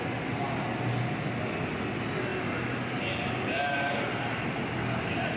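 Steady hum and roar of glassblowing studio equipment, the furnace and glory hole burners and exhaust fans, with faint voices in the room.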